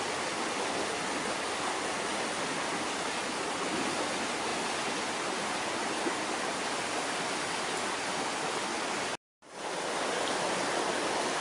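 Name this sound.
stream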